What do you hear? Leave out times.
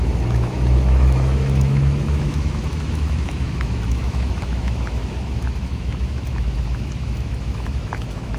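Light rain pattering on grass and leaves, with scattered drops ticking.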